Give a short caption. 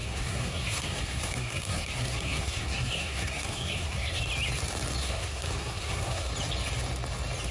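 Sunwing Happy Hour sparkler burning with a faint, steady crackle and fizz over a low background rumble.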